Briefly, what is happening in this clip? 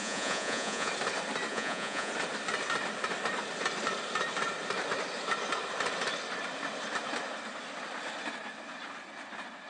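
Two steam locomotives, BR Standard 7MT 'Britannia' Pacific 70000 leading, double-heading a passenger train past: the exhaust beats and steam hiss grow louder as they approach.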